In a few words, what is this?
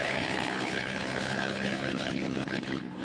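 buggy engine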